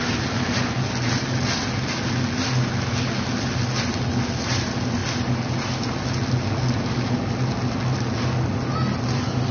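Rice frying in a nonstick pan, sizzling steadily, with soft scrapes and taps as a silicone spatula stirs and turns it, over a constant low hum.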